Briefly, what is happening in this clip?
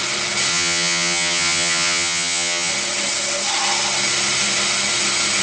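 Belt grinder running a 120-grit belt against a walnut knife handle: a steady motor hum under an even, high abrasive hiss as the wood is ground down.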